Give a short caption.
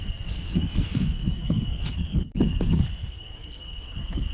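A steady, high-pitched drone of insects in the surrounding trees.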